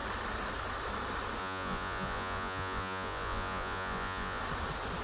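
Steady, even hiss of background noise with a few faint low ticks; no distinct bird call or thump.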